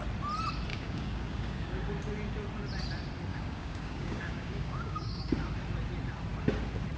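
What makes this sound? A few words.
animal call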